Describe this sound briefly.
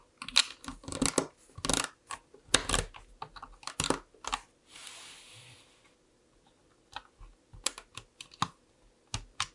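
LEGO plastic bricks and parts being handled, pressed and snapped together, making many irregular sharp clicks and rattles.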